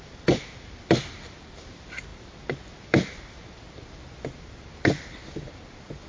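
Small knife chopping into a wooden branch to cut a notch: four sharp strikes, irregularly spaced, with lighter taps between them.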